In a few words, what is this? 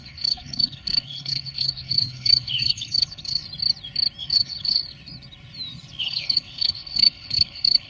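cricket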